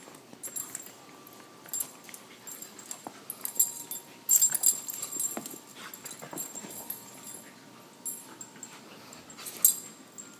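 Two young dogs play-fighting: scuffling and rustling against each other and the carpet, with brief thin whimpers now and then. A couple of louder sudden scuffles about four and a half and nine and a half seconds in.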